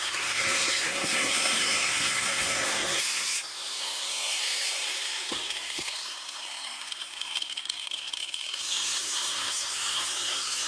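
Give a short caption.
Angle grinder cutting and grinding rusty steel angle iron, a steady loud whine of disc against metal.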